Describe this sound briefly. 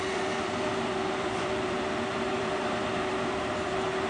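JR Freight EF81 AC/DC electric locomotive's cooling blowers running with a steady hum, holding two constant tones, as the locomotive pulls its freight train slowly away.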